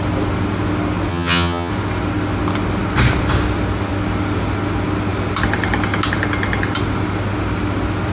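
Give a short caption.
Steady low hum with a few faint clicks and ticks, starting as buttons are pressed on a Nice Robus sliding-gate motor's control unit to start its BlueBUS device search.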